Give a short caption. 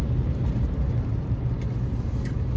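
Road noise heard from inside a moving car.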